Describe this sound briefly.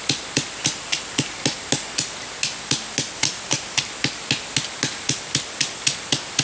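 Wooden pestle pounding in a wooden mortar.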